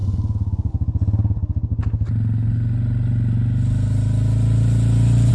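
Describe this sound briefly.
Quad bike engine running as it drives by over rough grass, swelling louder each time it comes close, with the sound jumping abruptly a few times.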